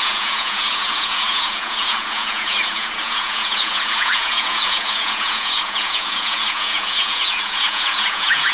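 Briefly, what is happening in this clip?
A steady, shrill chorus of insects at dusk, dense and unbroken, with a few short chirps standing out now and then.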